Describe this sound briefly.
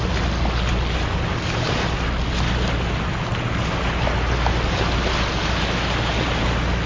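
Wind gusting across the microphone with a steady low rumble, over small waves washing onto a sandy shore.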